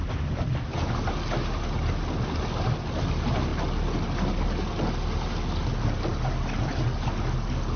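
Small outboard motor running steadily as the boat trolls, with water washing along the hull and wind buffeting the microphone.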